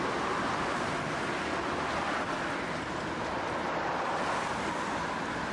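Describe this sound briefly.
Street traffic noise.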